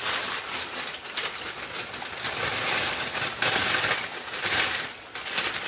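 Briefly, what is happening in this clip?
A plastic bag crinkling and rustling on and off as frozen capeletti are shaken out of it into a saucepan of water.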